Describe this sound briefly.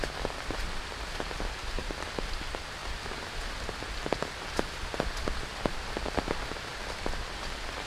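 Heavy tropical rain falling steadily on dense rainforest foliage, with many close, sharp drop hits through the constant hiss.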